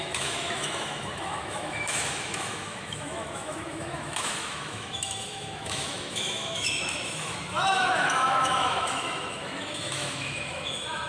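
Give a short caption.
Badminton doubles rally in a sports hall.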